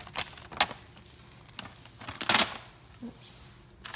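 Plastic Pupperoni treat bag crinkling as it is handled, a handful of short crackles with quiet gaps between, the longest about two and a half seconds in.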